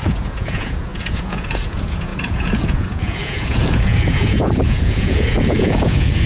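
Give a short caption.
Bicycle tyres rolling over a plastic modular pumptrack.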